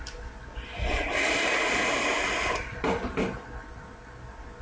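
Sub-ohm vape hit on a dripping atomizer with a 0.2-ohm coil: a steady hiss lasting about two seconds as the coil fires and air is drawn through it, then two short sharp sounds just after.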